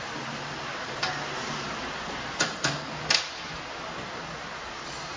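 Sharp metallic clanks from a hand-lever spring-coiling jig as steel rod is wound into a coil spring: one knock about a second in, then three close together around the middle. A steady low machine hum runs underneath.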